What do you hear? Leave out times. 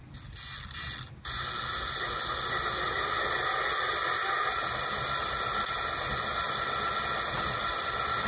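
A DCC sound decoder plays a model diesel locomotive's prime mover sound through a small speaker. After a few clicks.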